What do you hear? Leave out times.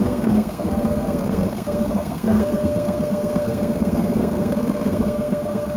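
3D printer mechanism running, a mechanical whirring with many irregular clunks.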